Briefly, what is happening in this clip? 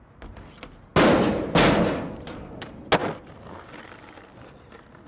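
Skateboard coming down hard on asphalt.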